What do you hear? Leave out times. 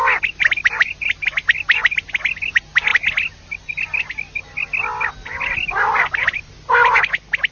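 Female common quail calling: a rapid run of short, harsh call notes, repeated in quick clusters with brief pauses.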